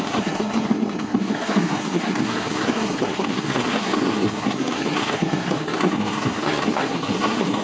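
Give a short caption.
Homemade apple scratter running with a steady hum, chopping apples with irregular knocks and crunches.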